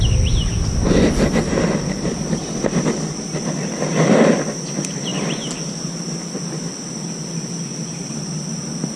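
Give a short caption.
Steady high-pitched insect trilling, with a few short rustling bursts and scattered clicks from handling a spinning rod and cranking its reel.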